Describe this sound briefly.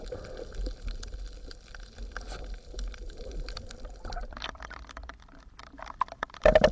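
Underwater sound picked up by a diving camera.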